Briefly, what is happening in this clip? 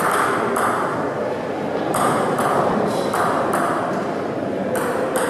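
Table tennis ball clicking against the bats and the table.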